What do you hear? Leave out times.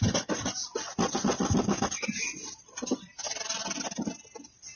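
Pencil shading on drawing paper: many short strokes that stop and start.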